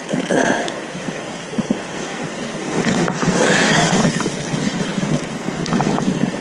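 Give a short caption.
River water rushing and lapping as a hooked brown trout is played at the surface and netted.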